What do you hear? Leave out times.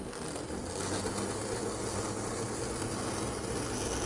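HO scale diesel locomotive's electric motor running with its wheels spinning in place on an alcohol-soaked paper towel, scrubbing dirt off the wheel treads of a locomotive that has been running finicky.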